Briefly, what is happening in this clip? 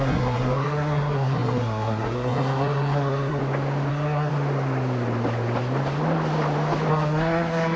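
Kawasaki SX-R 1500 stand-up jet ski's engine running under way over a steady rushing noise.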